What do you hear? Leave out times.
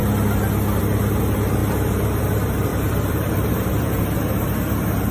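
Light single-engine piston aircraft's engine and propeller droning steadily in cruise, heard inside the cockpit as a loud, even, low hum.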